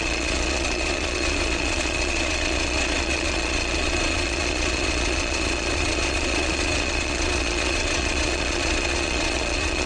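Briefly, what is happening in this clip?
Audi A6 C7 diesel engine idling steadily while its cooling system is refilled after a thermostat replacement.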